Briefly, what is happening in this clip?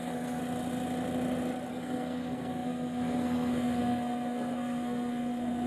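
Boat engine running at a steady pitch under way, towing slowly.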